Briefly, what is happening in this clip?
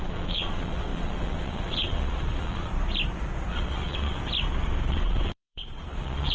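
House sparrow chirping.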